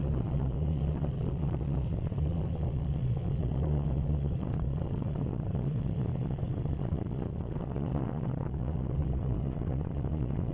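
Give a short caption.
Motor vehicle engine running with a steady hum at cruising speed, under wind and road noise.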